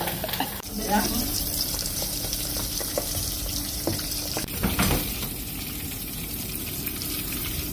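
Pork belly deep-frying in hot oil under a mesh splatter screen: a steady sizzle and crackle, with a brief knock about four and a half seconds in.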